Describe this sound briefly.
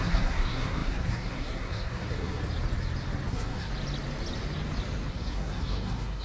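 Town street ambience.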